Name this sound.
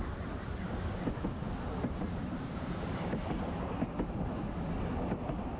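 steam train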